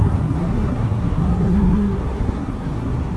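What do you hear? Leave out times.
Motorcycle engine running with road and wind noise on a bike-mounted camera, the sound easing gradually as the bike slows to turn into a lay-by.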